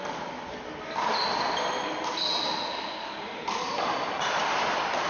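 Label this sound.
handball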